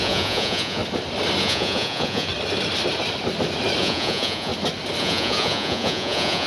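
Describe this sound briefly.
Diesel-hauled Bangladesh Railway intercity express train passing at speed.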